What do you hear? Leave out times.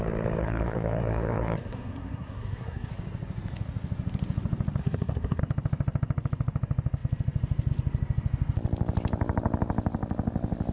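A motor vehicle engine runs steadily in the background.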